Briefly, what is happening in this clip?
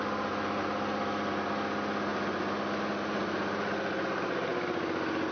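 A few clicks and knocks.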